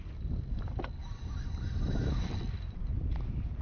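Wind buffeting the camera microphone as a steady low rumble, with a couple of light clicks, one about a second in and one near the end.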